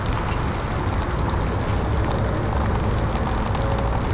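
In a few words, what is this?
pressure washer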